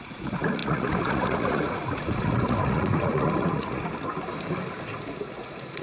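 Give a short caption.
Scuba diver's regulator exhaust heard underwater.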